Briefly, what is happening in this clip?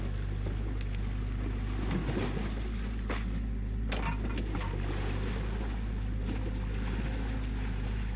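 Mini excavator's diesel engine running steadily, with splashes, sloshing and clunks as the bucket digs through water, mud and sticks.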